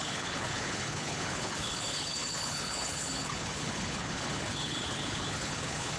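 Steady urban road-traffic noise, a continuous hum of vehicles with no single one standing out, with faint high-pitched tones coming and going.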